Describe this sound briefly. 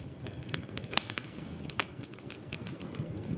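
Wood campfire burning: frequent sharp crackles and pops from the burning sticks over a steady low rush of flame. A few faint, short high bird chirps sound now and then.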